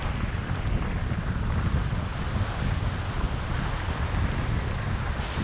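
Wind buffeting the microphone over the steady wash of breaking ocean surf.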